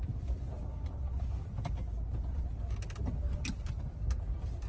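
Steady low rumble of a vehicle moving slowly along a dirt track, heard from inside the cabin, with a few scattered sharp clicks and knocks.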